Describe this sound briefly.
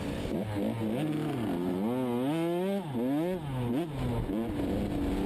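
An 85cc two-stroke motocross bike engine, heard from the rider's helmet, running at low speed with the throttle opening and closing. Later there is a run of quick throttle blips, the pitch rising and falling several times.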